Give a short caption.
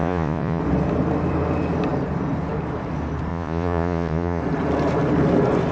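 Several people talking at once, indistinct, over a steady low drone.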